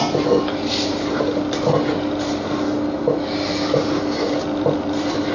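Silicone spatula scraping and folding batter in a stainless steel mixing bowl, with a few light taps against the bowl, over a steady hum.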